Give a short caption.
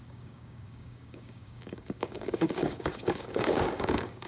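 Cardboard box with a clear plastic window being handled and turned over: crinkling and rustling of the plastic and card, with sharp clicks and knocks.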